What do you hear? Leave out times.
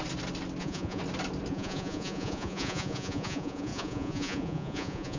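Onboard a 1600 cc naturally aspirated two-wheel-drive rally car at speed on gravel: the engine running hard under a constant stream of stones and grit rattling and pinging against the underbody and wheel arches.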